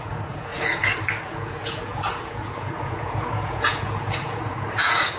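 Steel ladle scraping and clinking against a metal kadhai as thick dal is stirred, in scattered short scrapes and taps over a low steady hum.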